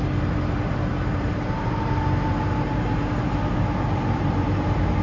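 Steady low mechanical hum with a constant faint tone, joined by a fainter, higher steady whine about one and a half seconds in.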